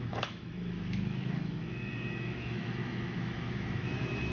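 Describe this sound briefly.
Electric hair clippers buzzing steadily with a low hum.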